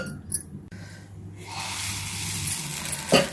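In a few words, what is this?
sizzling batter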